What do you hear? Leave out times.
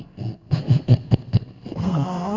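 A man sobbing and breathing hard close to a handheld microphone, with a run of short catching gasps.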